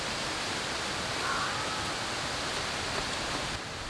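Steady, even hiss with no distinct events, dropping slightly just before the end.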